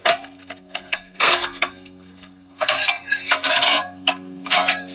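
Metal hand tools clinking and rasping against steel brake parts at a car's front wheel hub, in a few short bursts with sharp clicks between.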